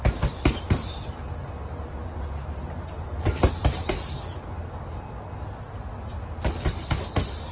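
Punches landing on a heavy bag in three quick combinations of about four strikes each (jab, cross, hook, cross), a few seconds apart, over a steady low background hum.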